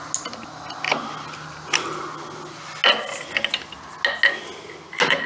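Metal clicking and tapping of a screwdriver against the connecting rod cap and its bolts inside a cast-iron engine crankcase, as the cap is worked loose. Scattered single clicks give way to a quick run of sharp taps near the end.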